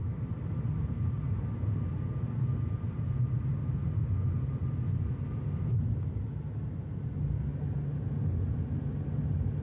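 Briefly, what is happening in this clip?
Steady low rumble of a car driving on a wet highway, heard from inside the cabin: tyre and road noise.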